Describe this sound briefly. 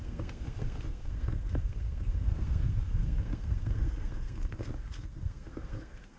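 Wind buffeting the microphone as the mountain bike rides fast down the trail.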